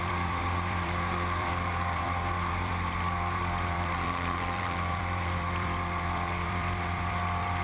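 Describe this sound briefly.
Great Lakes 2T-1A-2 biplane's four-cylinder Lycoming engine and propeller running at high power in the climb after takeoff, with wind rushing over the outside microphone. The engine note is steady.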